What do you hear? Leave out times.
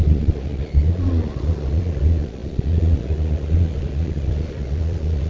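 Wind buffeting the microphone: a low, steady rumble that swells and dips in gusts.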